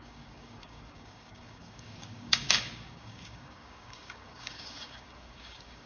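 A paintbrush set down on a plastic watercolour palette lid: two sharp clicks in quick succession about two and a half seconds in. Faint soft paper rustles follow as the watercolour paper is slid over the table.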